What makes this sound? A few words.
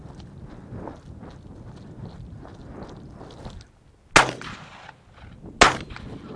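shotgun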